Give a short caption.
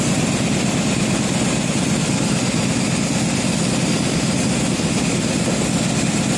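ZCU-class diesel-electric locomotive idling steadily, heard up close beside its engine compartment: a constant low engine hum with no change in speed.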